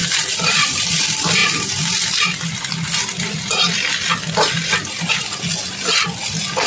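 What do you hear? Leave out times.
Fried rice being stir-fried in a hot wok with a metal slotted spatula: a steady sizzle with frequent scrapes and clicks of the spatula against the pan.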